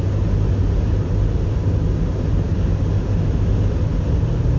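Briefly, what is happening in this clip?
Steady low rumble of a car driving at speed, heard from inside the cabin: engine and road noise with no changes or events.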